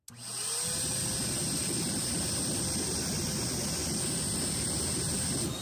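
Oreck XL vacuum cleaner motor, rigged as a blower, switched on about a third of a second in; it spins up within half a second, its pitch rising, then runs loud and steady. It is blowing air down a pipe into a sink of water, which churns and bubbles hard.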